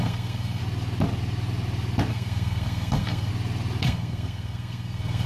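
A long-handled bead-breaker hammer is struck down into the bead of a deflated class 8 truck tire five times, about once a second, to break the bead loose from the rim. A steady low hum runs underneath.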